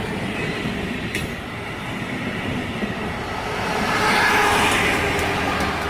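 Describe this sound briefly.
Passenger train of Siemens Venture coaches approaching and passing close by: wheels on rail rising from a faint approach to a loud rumble, with sharp clicks from the rails early on the approach.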